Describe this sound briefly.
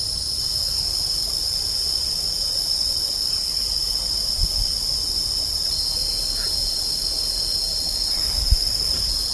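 Steady chorus of tropical forest insects: several continuous high-pitched drones layered together, one of them faintly pulsing.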